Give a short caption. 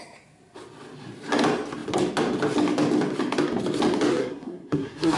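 Plastic paint bucket with a thin metal wire handle being pulled, pushed and knocked about on a tiled floor by a baby's hands.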